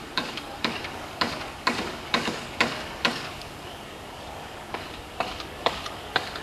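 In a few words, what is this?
train wheels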